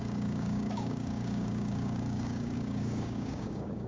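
Small 2-horsepower outboard motor running steadily at a constant pitch, pushing a small boat along. There is a brief click about half a second in, and the level dips slightly near the end.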